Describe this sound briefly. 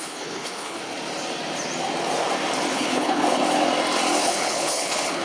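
Outdoor background noise.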